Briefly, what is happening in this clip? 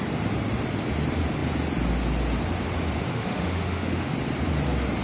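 Small surf breaking and washing up a sandy beach, a steady rushing noise, with wind rumbling on the microphone.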